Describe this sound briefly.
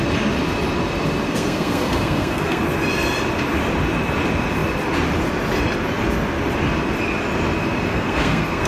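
An R160A New York subway car running through a tunnel, heard from inside the car: a steady rumble of wheels on rail with a few clicks.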